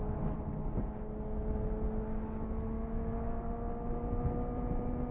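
Suzuki GSX-R 750's inline-four engine running at road speed, its pitch climbing slowly and steadily as the bike gains speed, over heavy wind rush on the rider's microphone.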